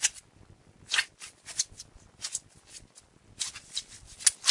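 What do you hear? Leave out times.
Glossy glitter slime squeezed and kneaded in a hand, giving bunches of quick, sticky clicks and crackles. There are four bunches.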